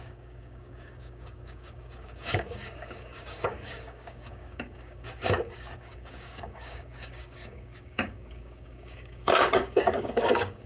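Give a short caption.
Hand tools working sassafras dovetails: sharp chisel clicks and knocks.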